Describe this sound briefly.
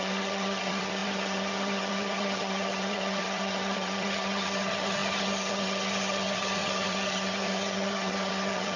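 An electric power tool motor running steadily with a constant hum.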